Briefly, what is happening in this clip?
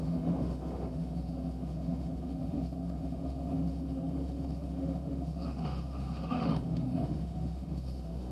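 Steady rumble and hum of a bicycle rolling over pavement, picked up through a handlebar-mounted action camera.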